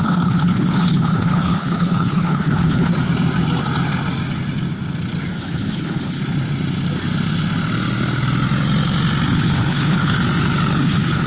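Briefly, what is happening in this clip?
Tow plane's piston engine running.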